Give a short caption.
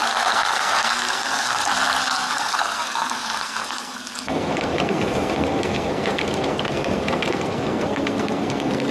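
Steady rain falling on a lake.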